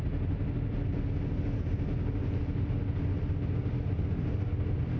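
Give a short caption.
Steady engine drone and road rumble of a moving vehicle heard from inside the cabin, with a constant low hum that does not change.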